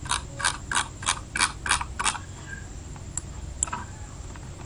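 Computer mouse clicking faintly: a run of about eight evenly spaced clicks, roughly three a second, then two single clicks about a second later.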